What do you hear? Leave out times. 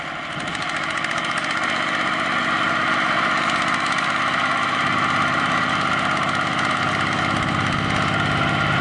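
Kubota ZT155 single-cylinder diesel engine of a two-wheel walking tractor hauling a loaded rice trailer, running steadily.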